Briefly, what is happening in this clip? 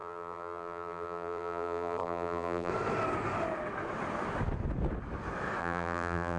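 Class 753.6 'Bizon' diesel locomotive approaching and passing at speed.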